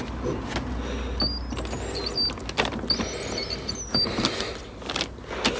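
Makita cordless drill turning a hole saw through the sheet-metal wing of a car, finishing a circular cut, with a faint steady motor hum in the first half and scattered clicks and scrapes of the saw against the metal.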